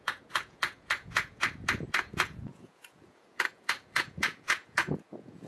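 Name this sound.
hammer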